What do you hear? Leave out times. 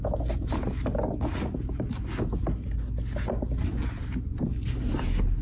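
Thin pages of a large old dictionary being turned by a gloved hand: paper rustling and crackling in soft, scattered ticks, with a few sharper crackles.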